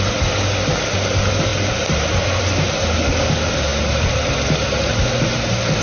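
An egg frying in hot oil with curry leaves and dried red chillies, a steady sizzling hiss as it foams over a slow flame, with a low hum underneath.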